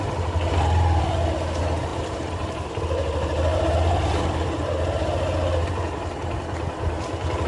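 Motorcycle engine running while riding slowly, its pitch rising and falling a few times with the throttle; loudest about a second in.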